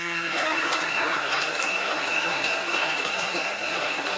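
Handheld immersion (stick) blender running steadily in a plastic bowl of liquid, an even motor whine with a high steady tone.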